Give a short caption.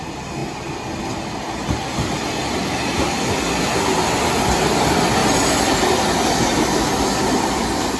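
Kumamoto City Tram 8500-series car with nose-suspended traction motors, running on street track as it approaches and draws alongside.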